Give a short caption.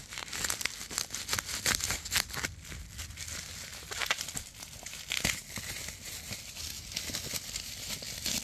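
Plastic parcel packaging (a black plastic mailer, packing tape and bubble wrap) crinkling and rustling as it is handled and pulled open by hand. Irregular crackles and sharp snaps throughout.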